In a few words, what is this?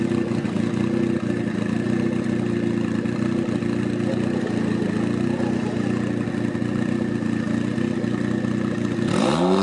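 car engine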